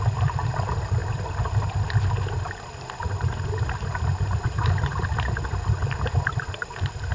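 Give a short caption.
Scuba diver breathing through a regulator, heard underwater.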